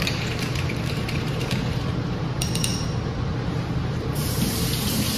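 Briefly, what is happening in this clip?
Light clinks of a long spoon against ice in a glass as a drink is stirred.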